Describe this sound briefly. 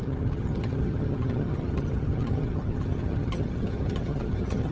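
Steady low engine and road rumble heard from inside a moving vehicle's cab, with a constant hum and a few light clicks and rattles.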